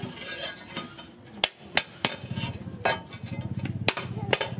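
Rusty steel chainsaw bar knocked and scraped against a steel post anvil: several sharp metallic clanks, with scraping between them.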